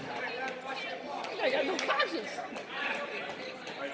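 Overlapping voices of spectators and players chattering in a large gymnasium, loudest about halfway through.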